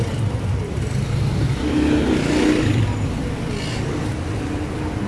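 Street traffic: a motor vehicle's engine running close by, swelling and passing about one and a half seconds in, over a steady low rumble.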